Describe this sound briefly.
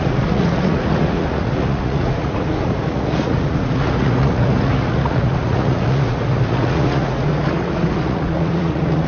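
Wajer 55 motor yacht running on its three Volvo Penta IPS 600 diesels: a steady low engine drone over the rush of wake water and wind.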